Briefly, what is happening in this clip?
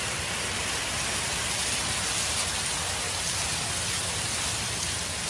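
Wind blowing through garden foliage in gusts.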